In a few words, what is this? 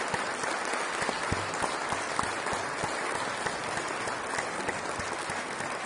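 applause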